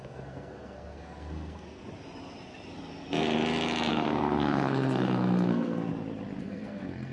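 A vehicle's engine running, heard from inside the vehicle: a steady low hum that turns suddenly louder and harsher about three seconds in, its pitch sagging a little, then eases off over the last couple of seconds.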